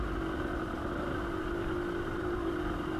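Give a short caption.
Kawasaki KDX 220 two-stroke dirt bike engine running under changing throttle.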